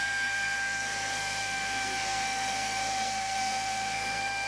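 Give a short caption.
Pneumatic drill running at full speed with a steady, high-pitched whine.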